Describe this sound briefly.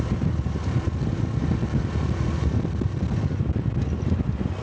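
Honda 125 cc Cub motorcycle's single-cylinder engine heard from the rider's position while riding.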